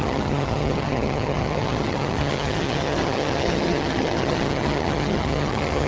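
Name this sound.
ocean waves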